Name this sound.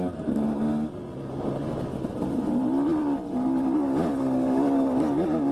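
dirt bike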